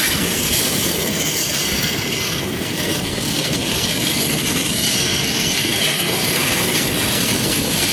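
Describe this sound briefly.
Loaded covered hopper cars of a long potash freight train rolling past: a steady rumble of steel wheels on rail with thin wheel squeal now and then.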